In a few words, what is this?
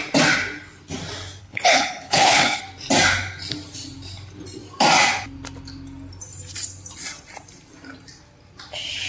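person eating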